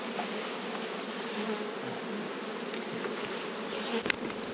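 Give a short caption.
Many honey bees buzzing around an open hive in a steady hum, with a few light clicks and knocks as the wooden hive boxes and frames are handled.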